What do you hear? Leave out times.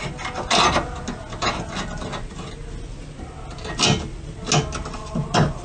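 Ratchet wrench clicking in short irregular runs as it turns the nut on a stabilizer link.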